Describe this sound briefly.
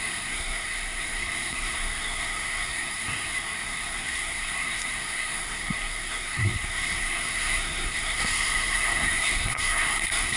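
Kayak moving through a fast, flood-swollen river: a steady hiss of rushing and splashing water against the hull and paddle, with a few sharp knocks.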